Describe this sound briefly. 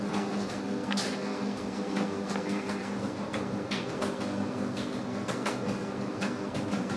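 A small electric motor switches on and runs with a steady hum, with scattered clicks and light knocks over it.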